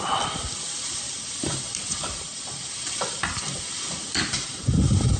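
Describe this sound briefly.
Clear plastic coin sleeves crinkling and rustling as sealed silver bullion coins are handled and sorted by hand, with scattered sharp clicks.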